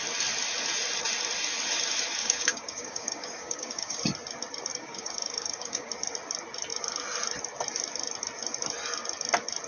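Butane jet-flame torch lighter hissing steadily while it lights a cigar, cutting off with a click about two and a half seconds in. After that it is faint, with a soft thump near the middle.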